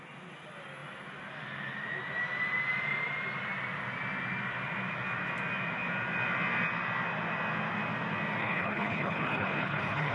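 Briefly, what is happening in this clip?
Jet airliner's engines at takeoff power.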